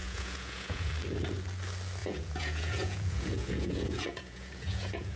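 Cooking wine splashed into a hot steel wok of stir-fried vegetables, egg and meat, sizzling hard, while a long metal wok ladle scrapes and clanks against the pan as the food is tossed. A low steady hum runs underneath.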